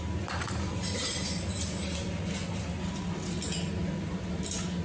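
A metal dog bowl of dry kibble set down with a clink, then a puppy eating from it: scattered clicks of kibble against the steel bowl, over a steady low hum.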